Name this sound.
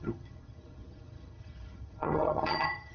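mixing bowl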